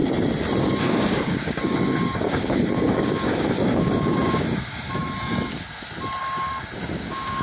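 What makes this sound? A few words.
excavator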